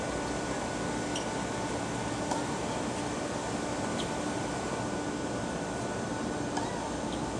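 Steady background hiss and hum, with faint tennis racket-on-ball strikes every second or two during a rally.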